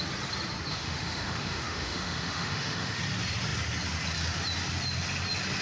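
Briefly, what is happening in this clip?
Steady road traffic noise.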